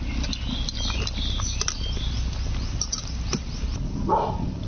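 Mushrooms boiling in water in a kadai, giving scattered small crackles and pops, with birds chirping and a short dog bark about four seconds in.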